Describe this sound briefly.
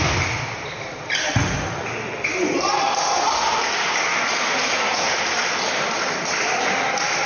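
Table tennis ball clicking back and forth off bats and table in rallies. After points, loud cheering and talking from the spectators breaks out suddenly.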